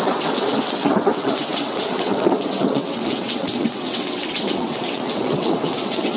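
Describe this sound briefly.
Steady rain falling on a patio and garden.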